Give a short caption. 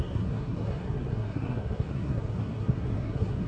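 Cabin sound of an Orion VII NG hybrid-electric bus under way: a steady low rumble of drivetrain and road.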